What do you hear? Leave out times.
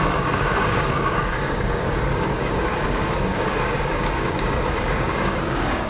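Steady mechanical running noise, broken by three loud bursts of hissing that start and stop abruptly.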